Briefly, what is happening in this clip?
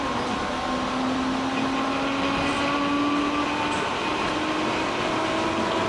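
JR East 205-600 series electric train running, with traction motor and gear whine rising slowly in pitch as the train gathers speed over a steady running rumble.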